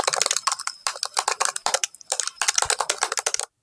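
Fast typing on a MacBook laptop keyboard: quick runs of key clicks broken by two short pauses, about one and two seconds in, stopping shortly before the end.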